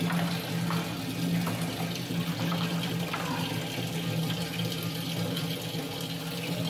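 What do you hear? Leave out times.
Liquid running and splashing steadily over a low steady hum, with a few light knocks.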